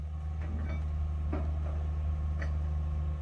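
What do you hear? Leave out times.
Large diesel engine of heavy construction machinery running steadily with a deep, even hum, and a few faint clicks over it.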